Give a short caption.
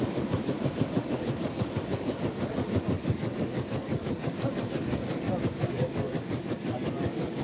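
Light helicopter running on the ground, its main rotor turning: a steady, rapid, even beat of the blades over the whine of the turbine engine.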